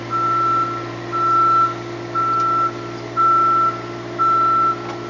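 Aerial lift's motion alarm beeping about once a second, a single steady high tone, over the steady hum of the lift's engine as the platform rises.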